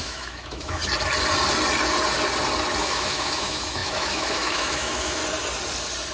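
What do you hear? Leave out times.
Wall-hung commercial toilet flushing through its manual flushometer valve.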